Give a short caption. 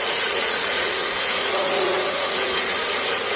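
Hoover WindTunnel 3 upright vacuum cleaner running at full speed while it is pushed over carpet: loud, steady rushing air over a constant motor tone.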